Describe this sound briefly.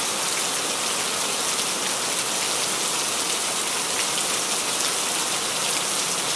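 Steady rain hitting a moving truck's windshield and cab, heard from inside, with a few sharper drop ticks scattered through it.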